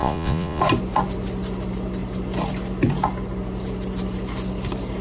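A few light taps and clicks of a spice shaker being shaken over a baking dish as dried basil is sprinkled on, in two short clusters about a second in and around three seconds in, over a steady low hum.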